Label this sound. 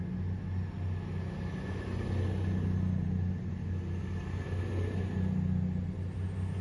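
diesel train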